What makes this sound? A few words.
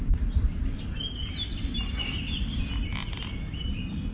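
bird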